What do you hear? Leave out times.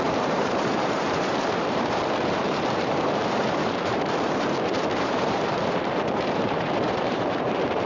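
Jet blast from a Boeing 747's four engines at takeoff thrust: a loud, steady rush of jet noise and wind buffeting the microphone.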